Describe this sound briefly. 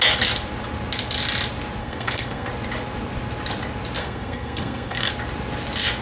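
Hand tool on the clamp bolts of a wheelchair wheel lock (brake) as it is adjusted and tightened on the metal frame tube: runs of sharp metallic clicks, in several bursts with pauses between.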